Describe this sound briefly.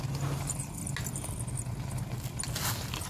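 Miniature steel tongs clinking against a small steel bowl and pan as raw chicken pieces are picked up and dropped in: scattered light metallic clicks over a low steady hum.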